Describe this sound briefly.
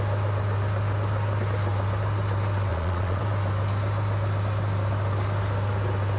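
Crawler dozer's diesel engine running with a steady low drone as the machine pushes snow.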